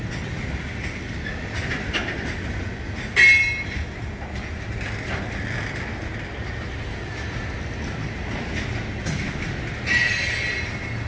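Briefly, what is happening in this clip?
Loaded rock hopper cars of a freight train rolling past: a steady low rumble of steel wheels on rail, with a few brief high wheel squeals.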